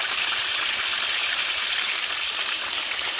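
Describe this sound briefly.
Chicken wings deep-frying in hot soybean oil in a steel wok: the oil sizzles steadily.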